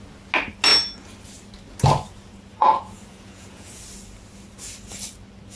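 Four sharp clicks and knocks of kitchen containers being handled in the first three seconds; one rings briefly like glass, and one has a dull thump. Near the end comes a faint light hiss of sugar being shaken from a plastic shaker into the Thermomix bowl.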